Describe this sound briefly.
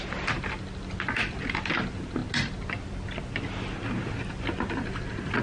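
Irregular clicks, clinks and knocks of a hand teardown: a screwdriver working on the plastic case of a HandPunch GT-400 hand scanner, with loose screws, tools and circuit boards handled and set down on a workbench.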